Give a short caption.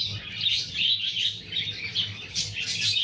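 Budgerigar nestlings chirping in rapid, almost unbroken runs of high-pitched calls: the begging of chicks being fed by the hen.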